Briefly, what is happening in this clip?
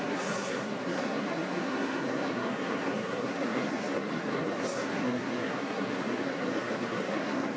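Steady interior noise of a 2008 Alstom R160A-2 subway car.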